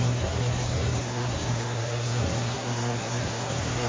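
Steady outdoor background noise: an even hiss with a low, steady hum beneath it, and no distinct events.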